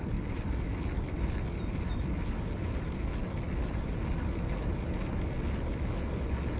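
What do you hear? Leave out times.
Steady wind buffeting the microphone, a low rumbling rush.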